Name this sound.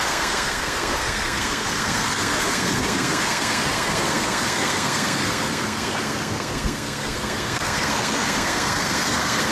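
ocean waves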